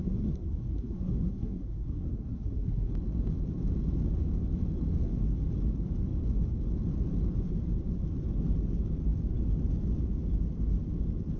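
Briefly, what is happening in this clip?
Boeing 737-800 cabin noise while the airliner rolls along the runway: a steady low rumble from its CFM56 engines and wheels, with no clear spool-up or change in pitch.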